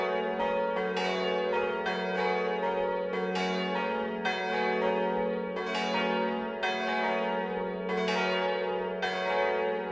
La Hulpe, Belgique - La Hulpe bells
La Hulpe bells, ringed manually with ropes. It's a very good ensemble of bells, kept in a good state by a passionnate : Thibaut Boudart. Thanks to him welcoming us in the bell tower.